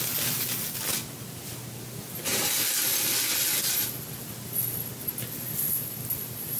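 A long statue chain clinking and jangling as it is handled and held up. There are light clinks at first and a louder run of jangling from about two to three and a half seconds in.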